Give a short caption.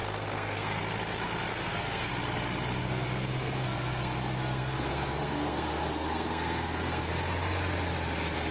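Tractor diesel engines running steadily at low revs, loader and trolley tractor working together.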